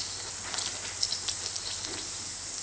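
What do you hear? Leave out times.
Yeast-dough donut rings deep-frying in a pan of oil: a steady high sizzle with scattered crackles and pops.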